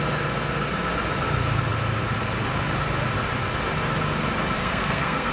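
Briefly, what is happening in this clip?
Ecovacs Deebot T9 robot vacuum running with a steady whir from its suction fan and a faint steady whine, while it scans the room before it sets off cleaning.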